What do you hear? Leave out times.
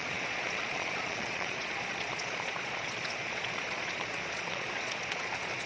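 Battered banana slices (maruya) deep-frying in hot oil: a steady sizzle dotted with many small crackling pops.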